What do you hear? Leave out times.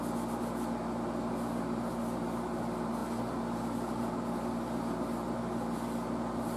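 Steel wool scrubbing the metal dial plates of a Crosley 52 radio's front panel, a steady scratchy rubbing that buffs the corrosion off.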